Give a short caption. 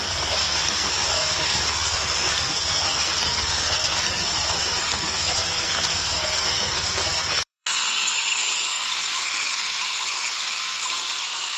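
Automatic tamper-evident cap assembly machine running, a loud, steady mechanical whir and hiss.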